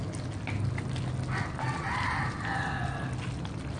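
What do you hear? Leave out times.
A wooden spatula stirs chicken and kangkong in simmering coconut milk in a pan, with scattered clicks of the spatula against the pan over a steady low hum.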